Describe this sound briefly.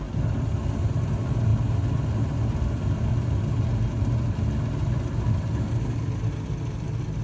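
2003 Carrier gas furnace in its startup sequence: the inducer draft motor runs with a steady low hum while the igniter heats.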